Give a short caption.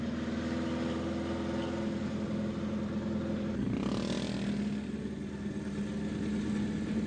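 Toyota Corolla KE35's engine and exhaust, loud, heard from inside the moving car.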